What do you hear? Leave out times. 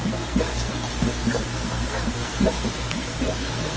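Aquarium water bubbling and trickling from air-driven sponge filters, with many small burbles over a steady low hum.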